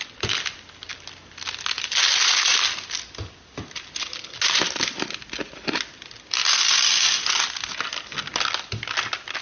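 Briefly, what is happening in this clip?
Small beads pouring out of plastic tubes into a glass dish heaped with beads, a rattling, hissing cascade in about six separate pours with short pauses between them.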